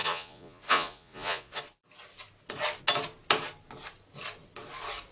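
Black spatula stirring and scraping chopped vegetables in sauce around a nonstick frying pan: short scraping strokes, about two to three a second, with a brief break about one and a half seconds in.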